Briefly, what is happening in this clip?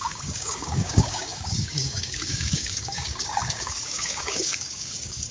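Shallow muddy canal water sloshing and trickling as hands grope through it along the bank.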